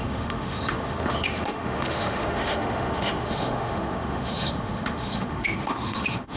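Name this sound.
tennis racket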